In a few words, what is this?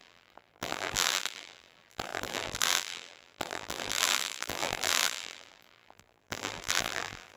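firework battery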